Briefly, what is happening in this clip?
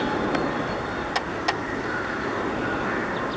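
Jet noise from an Airbus A320-232's IAE V2500 engines on landing approach, a steady rushing that slowly fades.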